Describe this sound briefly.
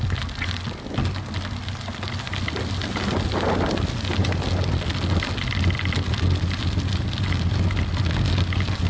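Wind buffeting the microphone of a bicycle-mounted action camera, mixed with tyre and road rumble from riding along a paved path.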